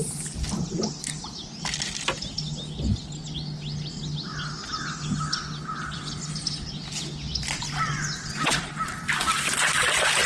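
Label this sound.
fish splash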